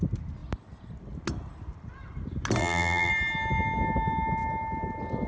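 A bell inside a stainless steel sphere sculpture, one of its two bells tuned a comma apart, struck once about two and a half seconds in when its push button is pressed and ringing on in a long steady tone. A few faint clicks come before the strike.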